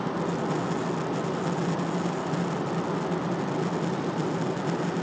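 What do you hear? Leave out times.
Steady airliner cabin noise in cruise flight: the constant rush of airflow and jet engines heard from a window seat, with a low hum underneath.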